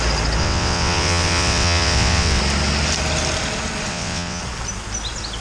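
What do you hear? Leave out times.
Pickup truck engine running as the truck pulls away.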